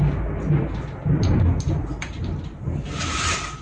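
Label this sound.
thunder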